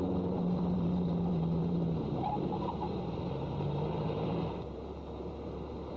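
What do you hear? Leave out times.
Motor cars in town traffic: engines running and revving, their pitch stepping up and down as they speed up and slow, with a few short sharp sounds in between.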